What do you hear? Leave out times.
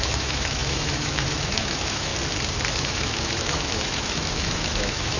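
Steady outdoor background hiss, like rain or running water, with faint scattered ticks.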